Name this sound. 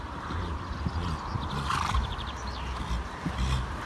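horse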